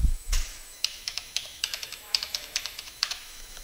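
Computer keyboard typing: a quick run of short key clicks as a mobile number is keyed in. A low thump opens it.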